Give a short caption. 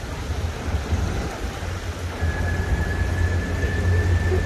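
Steady outdoor ambience.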